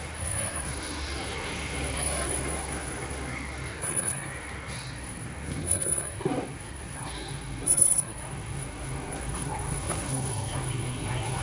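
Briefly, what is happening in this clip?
Road traffic passing on a town street.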